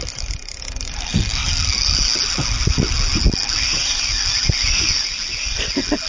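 Spinning reel's drag running as a hooked bonito takes line off the spool: a steady high-pitched ratcheting whir, with a few light knocks from handling the rod.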